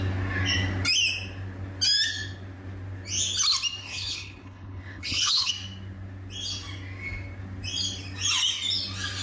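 Scaly-breasted lorikeets calling: a run of short, shrill screeches, about one a second, with a few calls doubled up near the end.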